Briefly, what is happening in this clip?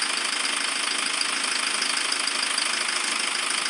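New TE454 tractor's diesel engine running steadily at idle on a test.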